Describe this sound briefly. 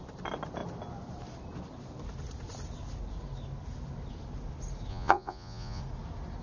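A metal spoon clinking against a ceramic mug. There are a few single clinks.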